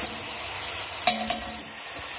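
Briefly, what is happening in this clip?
Two whole chickens sizzling in hot oil in an enamelled cast-iron pot as they brown.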